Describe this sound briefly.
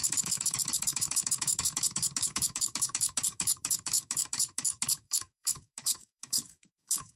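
A 19 mm ratchet wrench clicking rapidly as it tightens the nut on a Mercedes E-Class outer tie rod end.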